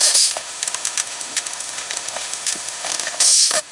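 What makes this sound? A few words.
impact wrench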